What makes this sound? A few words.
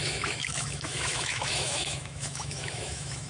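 fish splashing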